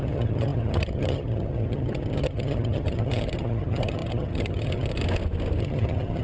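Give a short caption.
Honda GoldWing GL1500's flat-six engine running steadily as the motorcycle rolls along a gravel track, with stones crunching and rattling under the tyres.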